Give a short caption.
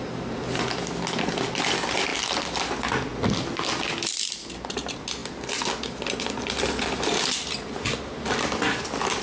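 Plastic packaging bags crinkling and rustling as they are pulled open and handled, with irregular light clicks and clinks of metal tray parts.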